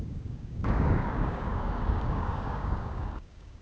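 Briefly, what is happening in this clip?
Wind buffeting the camera's microphone, a steady low rumble.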